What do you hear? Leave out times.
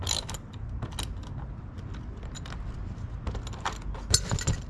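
Ratchet socket wrench and spanner loosening the motor-mount bolts on a boat transom: scattered metal clicks and clinks of the tools.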